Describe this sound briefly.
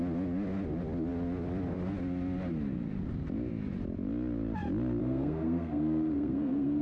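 Dirt bike engine heard from on the bike, revving up and down over and over as the rider accelerates, shifts and rolls off along the track.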